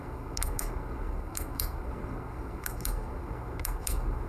Sound effects > Objects / House appliances
MECHClik-Blue Snowball Microphone, CU Light Switch, Button Nicholas Judy TDC
A light switch button click.